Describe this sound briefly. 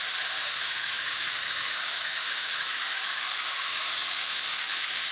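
Miniature tractor's small engine running steadily as it drives along, a continuous even noise with no change in speed.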